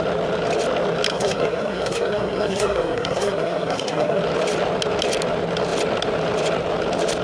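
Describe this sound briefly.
Riding noise on a camera mounted on a bicycle rolling along a paved road: a loud, steady rush of wind and road with many irregular sharp clicks and rattles.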